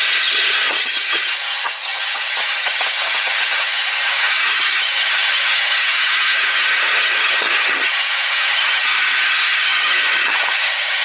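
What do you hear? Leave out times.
Loaded freight hopper cars rolling past: a steady rush of steel wheels on rail.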